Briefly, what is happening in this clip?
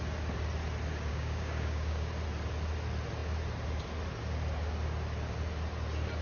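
Vehicle engine idling with a steady low hum, under a constant wash of background noise.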